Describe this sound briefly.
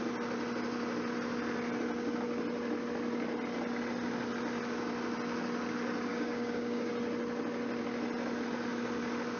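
Abene milling machine spindle running with a spiral end mill cutting the side of a cast iron straight-edge casting: a steady machining drone with a strong low hum.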